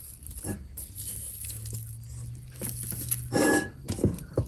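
Sticky, oiled bread dough being lifted off the side of a stainless steel mixing bowl with a silicone spatula and laid back in: soft tearing and peeling sounds, loudest about three and a half seconds in, followed by a few light taps. A low steady hum runs underneath for a couple of seconds.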